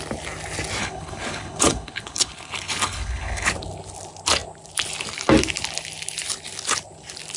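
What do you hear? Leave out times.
Hands squishing, pressing and stretching glossy slime with foam beads in it: sticky crackles, tearing sounds and squelches, broken by sharp snapping clicks.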